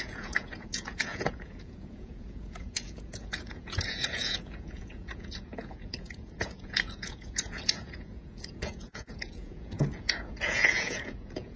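Close-miked eating sounds: chewing and sucking at pieces of spicy braised fish, with many small wet clicks and smacks of the mouth. Two longer, hissier sounds come about three and a half and ten and a half seconds in.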